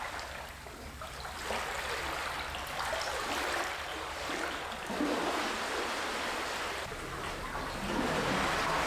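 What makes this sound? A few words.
ocean waves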